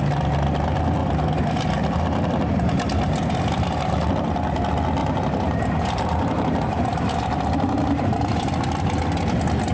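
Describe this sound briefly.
Heavy mud-truck engine running steadily with a rough crackle in it.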